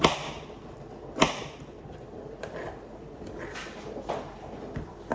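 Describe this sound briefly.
Kitchen knife cutting raw potato into chunks on a cutting board: a series of sharp knocks as the blade hits the board.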